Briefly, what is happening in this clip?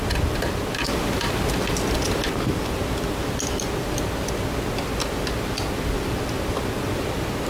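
Small metal clicks and taps, scattered and irregular, from brackets, screws and a screwdriver being handled and screwed onto a metal camera mounting ring, over a steady hiss.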